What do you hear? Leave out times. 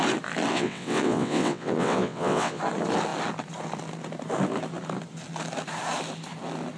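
Footsteps crunching and scuffing in deep, very cold dry snow, with clothing rustle.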